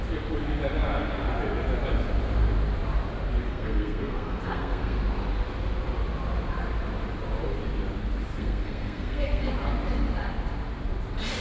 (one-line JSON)
{"title": "Sec., Dunhua S. Rd., Da’an Dist., Taipei City - Walking in the underpass", "date": "2015-07-28 17:18:00", "description": "Walking in the underpass", "latitude": "25.02", "longitude": "121.55", "altitude": "14", "timezone": "Asia/Taipei"}